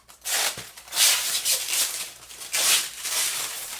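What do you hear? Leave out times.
Plastic wrapping and a plastic bag crinkling and rustling in irregular bursts as a new LCD monitor is handled in its styrofoam packing, with a few light knocks.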